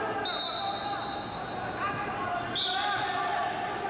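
Voices shouting and echoing in a large sports hall. A long, high, steady whistle-like tone starts about half a second in. About three seconds in it gives way to a louder, sharper tone at the same pitch.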